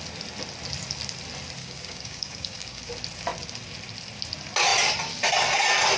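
Masala-coated parwal (pointed gourd) pieces frying in hot oil in a pan, sizzling while a spatula turns them over. The sizzle is faint at first, then about four and a half seconds in it gets much louder and comes in several surges.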